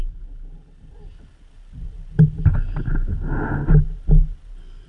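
Several knocks and thumps on a kayak, about halfway through and again near the end, as a large lingcod is hauled aboard.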